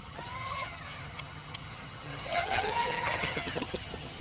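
Twin brushless electric motors (Rocket 3670, 1850 kV) of an RC speedboat running at speed, with a whine that rises in pitch as the boat passes close about two and a half seconds in, loudest there, along with the hiss of its spray. A run of short clicks follows the pass.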